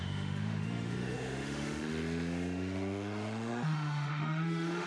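Mitsubishi Lancer Evolution rally car's turbocharged four-cylinder engine accelerating hard out of a corner, its note rising steadily for about three and a half seconds with a thin high whine above it. Near the end it cuts abruptly to a steadier engine note from another car.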